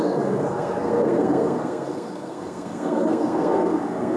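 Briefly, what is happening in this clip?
Small birds chirping over and over above a steady outdoor background hum.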